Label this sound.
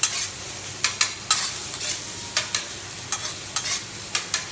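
frying pan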